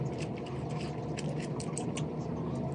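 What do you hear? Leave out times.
Chopsticks and a metal spoon working through thick, creamy ramyeon noodles in a ceramic bowl: soft wet squishing with light, scattered clicks of utensils against the bowl, over a steady low hum.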